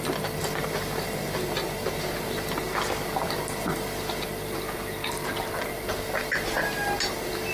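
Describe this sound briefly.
Cutlery clinking and scraping on plates during a meal.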